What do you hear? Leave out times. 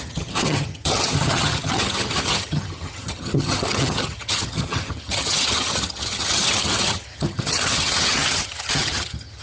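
Tissue paper wrapping inside a sneaker box crinkling and rustling as hands pull and unfold it, in uneven spurts.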